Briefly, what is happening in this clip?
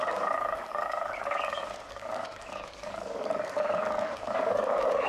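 Dense, continuous chorus of animal calls, many voices overlapping into a steady drone.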